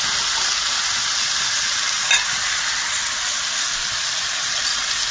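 Sliced bell peppers and onions sizzling steadily in a hot wok over high heat, with a single short clink about halfway through.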